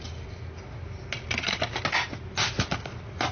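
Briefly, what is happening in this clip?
Sharp plastic clicks and snaps from a black DVD case as a disc is pressed on and pulled off its centre hub, coming in several scattered clusters.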